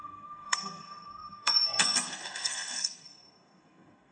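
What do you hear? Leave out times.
Theatre sound cue: a steady high held tone.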